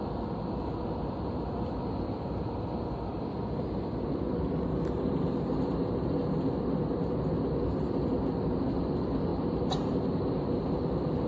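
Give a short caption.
Steady cabin noise of an Airbus A320-family jet descending.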